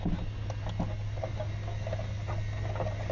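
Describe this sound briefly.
Small irregular clicks and scratching of wire leads being handled, bent and pressed onto the metal solder lugs of a terminal strip inside an amp chassis, over a steady low hum.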